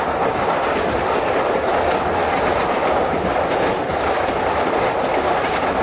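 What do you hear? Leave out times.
Pacific Electric "Hollywood" interurban car running on the rails, heard from behind the motorman.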